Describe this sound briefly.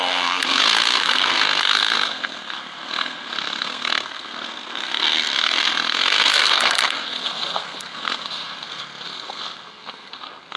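Yamaha motocross bike's engine heard close up from the rider's helmet, revving up in rising sweeps under full throttle and dropping back when the throttle is rolled off, again and again around a dirt track.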